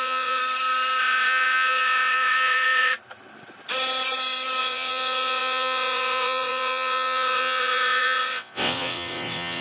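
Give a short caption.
DeWalt jigsaw cutting plywood.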